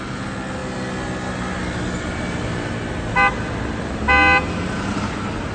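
Urban road traffic ambience: a steady hum of passing cars, broken by a car horn tooting twice, a short toot about three seconds in and a slightly longer one just under a second later.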